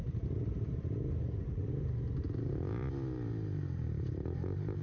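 Several motorcycle engines running close by, one bike riding past at the start, with revs rising and falling from about halfway through.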